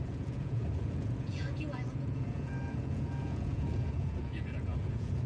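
Steady low rumble of a running vehicle, with faint voices briefly about a second in and again near the end.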